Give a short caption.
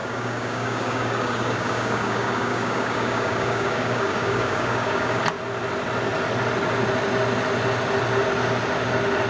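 Clausing Nardini MS-1440E engine lathe running with its chuck spinning: a steady machine hum with several held tones over a low, evenly pulsing rumble. A couple of faint clicks.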